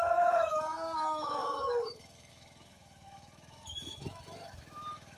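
Several drawn-out animal calls overlapping for about two seconds, then a motorcycle engine running quietly.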